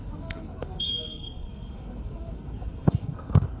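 A referee's whistle blows once, briefly, about a second in. About two seconds later come two sharp thumps half a second apart, the football being struck and then hitting the goal as it goes in, followed near the end by players laughing and shouting.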